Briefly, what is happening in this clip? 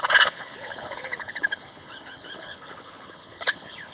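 Vultures squabbling at a carcass, giving harsh rattling cackles in three bursts.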